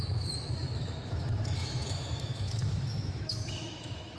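Basketball play on a wooden sports-hall court: a basketball bouncing, with repeated low thuds and short high-pitched sneaker squeaks echoing around the hall.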